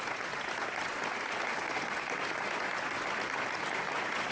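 Audience applauding, steady clapping.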